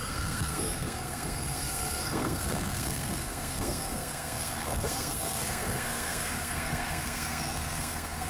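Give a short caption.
Bell 206B JetRanger III helicopter running on the ground with its main rotor turning: a loud, steady high turbine whine over the rhythmic noise of the rotor blades.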